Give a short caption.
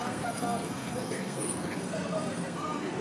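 Busy street ambience: background voices talking over a steady hum of road traffic.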